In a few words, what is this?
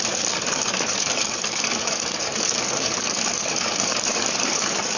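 rain on car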